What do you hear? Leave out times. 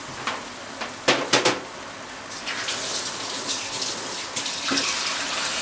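Beef and onions in ketchup sauce sizzling in a frying pan.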